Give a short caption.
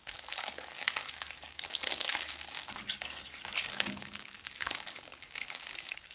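Pink glitter slime with beads mixed in, squeezed, stretched and kneaded by hand: a continuous stream of small wet crackles and pops.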